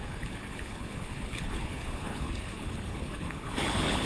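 Low rumbling wash of ocean water swirling around the pier pilings, heard from right at the water's surface. Near the end it switches abruptly to louder, hissier surf.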